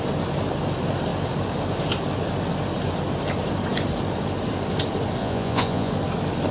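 Steady low background rumble with a few short, sharp clicks and smacks from eating: ripe mango being dipped in shrimp paste and chewed.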